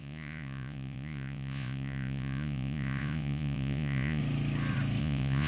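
A vehicle engine running steadily, starting about a third of half a second in and growing slowly louder, with short high chirps recurring over it.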